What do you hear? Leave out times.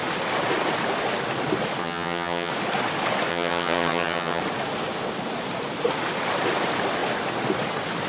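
Gentle waves lapping against a yacht's hull.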